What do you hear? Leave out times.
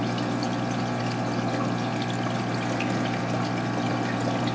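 Water trickling and splashing in a seawater aquarium tank over a steady hum of pumps and equipment.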